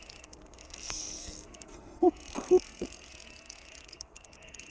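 Fly reel's click-and-pawl ratchet buzzing in three spells as the line is wound in on a hooked fish. About two seconds in come two short, loud squeaky notes.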